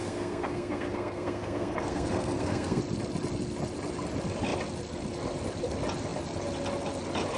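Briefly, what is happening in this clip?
Remote-control model excavator running while it digs and loads soil: a steady motor drone whose pitch shifts a few times as it works, with short scrapes and clicks of dirt.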